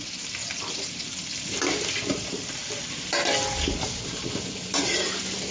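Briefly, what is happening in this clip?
Small boiled potatoes frying in butter in a stainless steel pan with a steady sizzle.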